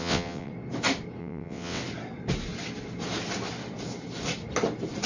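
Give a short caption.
A box being handled and put away: scattered knocks, bumps and rustles.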